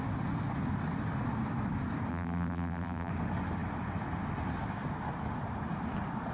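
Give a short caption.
A horse's hoofbeats as it canters over a dirt and grass arena, under a steady low rumble.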